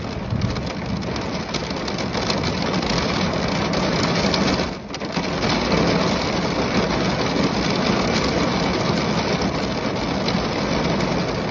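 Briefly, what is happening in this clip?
Rain falling on the roof of a car: a steady dense hiss of many small drop impacts.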